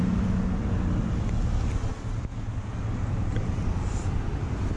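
Steady rumbling wind noise on the microphone in heavy rain, with rain and street traffic under it.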